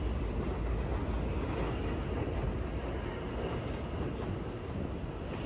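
An R160 subway train pulling out of an elevated station, its cars rolling past close by with a loud, steady rumble and rattle of wheels on rail. There is a sharp click about five and a half seconds in, and the sound eases off slightly toward the end as the train moves away.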